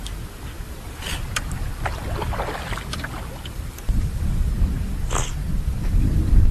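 Canoe paddle strokes making short splashes of water, a second or more apart. A low rumble comes in about three and a half seconds in.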